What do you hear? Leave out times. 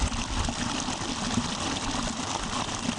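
Small mountain stream running over stones, a steady splashing and trickling rush of water.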